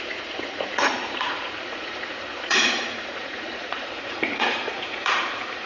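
A metal spoon clinking and scraping against a stainless steel pot while lifting syrup-soaked pieces out, a handful of sharp clinks at uneven intervals, the loudest about two and a half seconds in, over a faint steady hiss.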